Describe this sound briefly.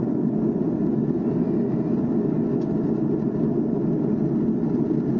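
Steady in-flight cabin noise of an Airbus A300-600R: engine and airflow noise heard as an even low rumble, with faint steady tones above it.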